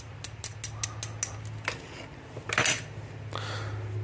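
Small metal lock parts being handled in the fingers: light irregular clicks and ticks from a pinned lock plug and its key during the first two seconds, then one louder, brief scrape a little before three seconds.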